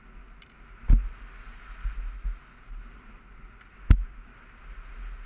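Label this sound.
skis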